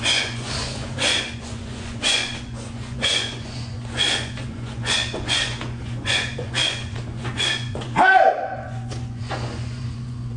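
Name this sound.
breathing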